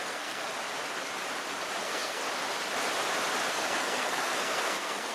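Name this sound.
frying vegetables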